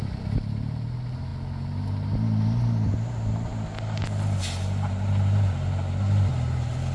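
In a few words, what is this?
vehicle engine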